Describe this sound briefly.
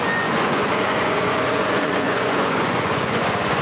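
Street traffic.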